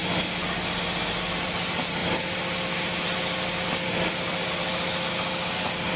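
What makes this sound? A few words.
spray gun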